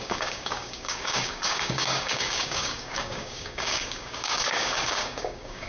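Plastic snack packaging crinkling and rustling as it is handled, in scattered short crackles that are loudest about one and a half seconds in and again around four and a half seconds in.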